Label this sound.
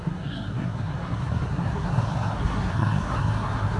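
ambient noise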